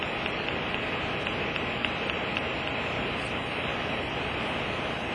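Steady hiss with faint light ticks scattered through it every half second or so: a stylus tapping keys on a tablet's touchscreen keyboard.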